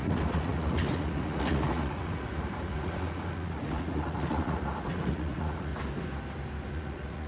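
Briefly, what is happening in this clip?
Scania N270UD Omnicity double-decker bus on the move, heard from the upper deck: its 9-litre five-cylinder diesel running with a steady drone over low road rumble, and the body and fittings rattling and knocking.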